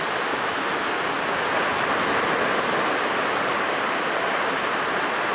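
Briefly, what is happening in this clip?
Sea surf washing onto a sandy beach.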